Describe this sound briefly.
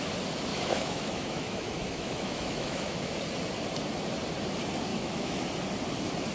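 Steady rush of water pouring through a weir's sluice gate.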